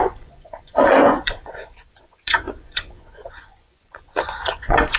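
Chewing and wet mouth sounds from eating rice and chicken by hand, heard as a few short separate bursts with quiet gaps between them.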